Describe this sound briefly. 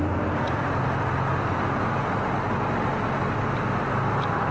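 Steady low hum of vehicle engines running over a constant rushing noise.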